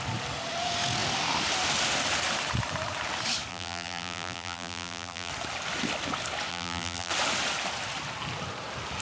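Water washing and splashing in the shallows around two bull seals fighting, with wind rumbling on the microphone. The wash swells twice, and there is a single low thump about two and a half seconds in.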